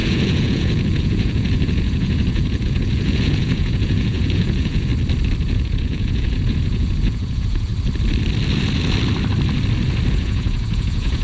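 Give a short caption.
Gyrocopter in flight: steady engine and airflow noise with a heavy low rumble.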